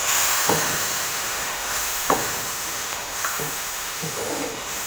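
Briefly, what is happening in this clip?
Kofta curry sizzling in a karahi as boiled chickpeas just added are stirred in with a wooden spatula.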